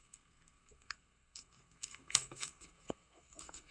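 Origami paper being folded and creased by fingers: faint rustling with scattered small ticks, a few sharper ones in the second half.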